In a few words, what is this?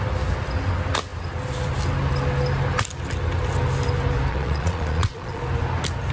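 axe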